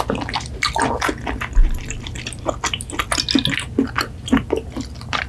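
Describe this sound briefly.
Close-up eating sounds of seafood ramen: slurping broth and noodles off a spoon.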